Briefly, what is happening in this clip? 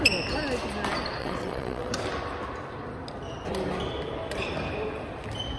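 Badminton being played in a gym hall: repeated sharp racket strikes on the shuttlecock and short squeaks of shoes on the hard floor, with voices echoing in the hall.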